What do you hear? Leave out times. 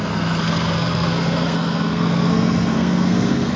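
Light truck's engine running steadily under way, heard from inside the cab with road noise.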